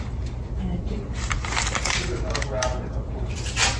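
Paper receipt being handled and looked over, rustling softly with a few short crinkles, the sharpest about two seconds in. A faint voice mutters under it.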